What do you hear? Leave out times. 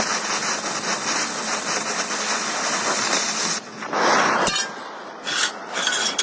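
Oxy-fuel cutting torch cutting through steel plate.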